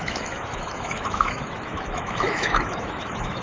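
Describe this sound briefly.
Fast, shallow river flowing steadily: an even rush of water, with small splashes and ticks scattered through it.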